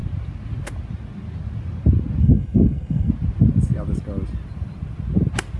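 Nine iron striking a golf ball: one sharp, short click near the end. A softer sharp click comes about half a second in, and low, uneven rumbling runs in between.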